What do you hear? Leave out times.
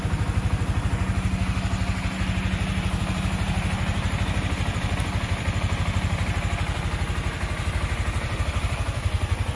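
Yamaha Sniper 155R's single-cylinder engine idling steadily, with a fast, even pulse.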